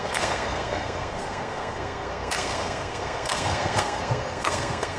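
Badminton rackets striking a shuttlecock during a rally: five sharp cracks, the first two about two seconds apart, the later ones coming faster, under a faint arena background.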